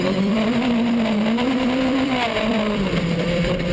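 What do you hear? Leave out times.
Honda S2000 four-cylinder engine of a four-wheel-drive off-road rally car, heard from inside the cabin. It revs up and drops back again and again as the driver accelerates, shifts and lifts through the stage, over steady noise from the car on the dirt track.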